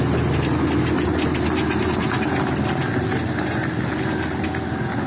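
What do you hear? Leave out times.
Peugeot 206 hatchback driving slowly past on a rough dirt lane and pulling away, its engine hum and the crunch of its tyres on the gravel fading steadily.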